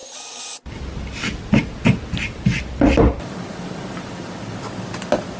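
Light knocks and clunks of wooden pieces and tools being handled on a worktable, the loudest a couple of clunks about three seconds in, with a single click near the end. A brief burst of hissing noise comes just before the knocks.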